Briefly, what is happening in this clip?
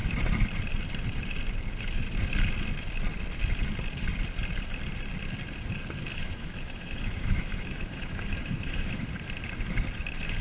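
Mountain bike rolling fast down a gravel road.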